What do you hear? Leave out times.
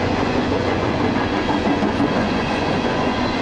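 Air horn of a Norfolk Southern GE ES40DC locomotive sounding three long blasts for a grade crossing as the train approaches, with its diesel engine rumbling underneath.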